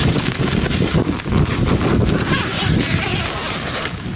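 Rain coming down with gusts of wind buffeting the microphone. The buffeting is loudest over the first three seconds, then eases.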